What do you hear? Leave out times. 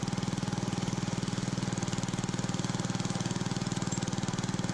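Homemade garden tractor's 6.5 hp single-cylinder engine running steadily under load as the tractor plows wet snow with a front blade.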